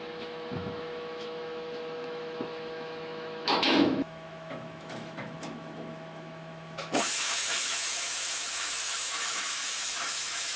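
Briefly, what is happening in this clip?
Electric arc welding on rusted steel body panels, heard as a harsh hiss.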